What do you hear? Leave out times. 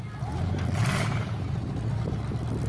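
Demolition derby cars' engines running and revving, pitch rising and falling.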